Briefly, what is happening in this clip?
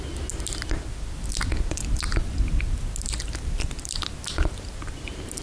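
Close-miked ASMR mouth sounds: irregular wet clicks and smacks of the lips and tongue, coming singly and in quick clusters.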